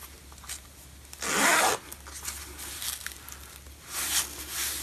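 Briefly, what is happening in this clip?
Zipper of a Chanel lambskin flap bag's inside flap pocket being pulled.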